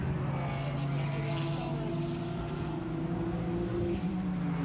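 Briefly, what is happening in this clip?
GT3 race cars' engines at racing speed going past, several at once. The engine pitch steps up and down through gear changes, loud and continuous.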